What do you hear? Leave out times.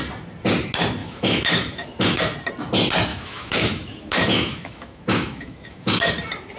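Hand hammer striking a steel chisel against a brick wall, cutting a groove for electrical wiring.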